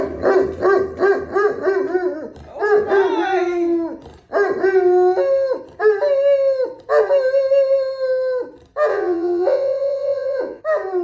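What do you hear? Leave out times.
Great Pyrenees dog "singing".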